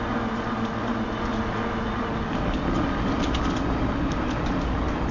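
Mountain bike riding down a leaf-covered forest trail: a steady rumble of tyres and wind on the microphone, with scattered clicks and rattles from stones and the bike's parts.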